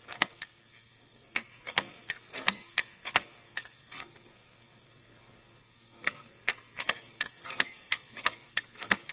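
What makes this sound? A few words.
hand winch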